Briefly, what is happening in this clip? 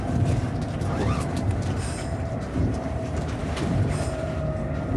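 Meitetsu 1030 series electric train running along the track, heard from inside the front car.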